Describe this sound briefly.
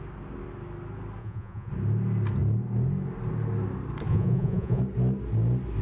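Car engine heard from inside the cabin, running steadily at low speed, with several brief louder stretches where the pitch bends up and down as it is driven slowly into a service bay.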